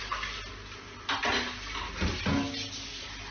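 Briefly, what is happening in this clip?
Washing up at a kitchen sink: dishes and metal utensils clinking and clattering against each other.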